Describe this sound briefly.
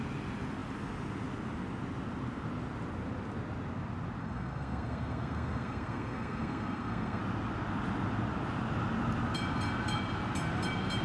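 Steady multi-lane road traffic with a Melbourne B2-class tram rolling past.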